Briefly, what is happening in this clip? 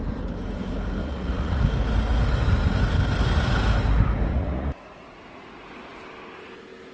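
Audi A8 saloon driving past on a road: engine and tyre noise.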